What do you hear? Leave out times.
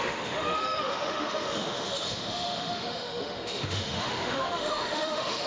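Live basketball game sound on a hardwood court: sneakers squeaking in short rising-and-falling chirps.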